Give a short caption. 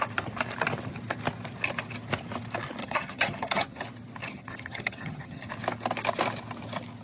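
Hard plastic clicks, taps and knocks of an engine-bay fuse box housing being handled and pushed into place.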